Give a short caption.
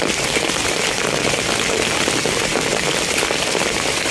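Steady rain falling on a surface, a dense even hiss of many individual drops ticking.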